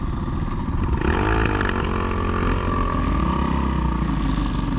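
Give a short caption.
Off-road motorcycle engines running, with the revs rising and falling several times over a steady low rumble.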